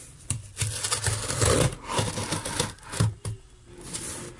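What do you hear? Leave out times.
Scissors slitting the packing tape along the seam of a cardboard shipping box: irregular scraping and crackling of blade on tape and cardboard, with scattered sharp clicks.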